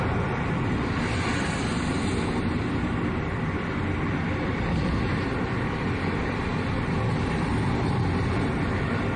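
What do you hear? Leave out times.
Steady engine and road noise heard from inside a moving car.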